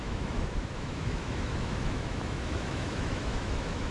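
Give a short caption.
Stormy ocean surf washing steadily with wind, a dense unbroken noise heaviest in the low end.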